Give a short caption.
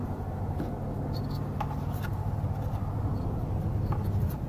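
Tape being wrapped around wiring by hand: scratchy rubbing and small scattered clicks over a steady low hum.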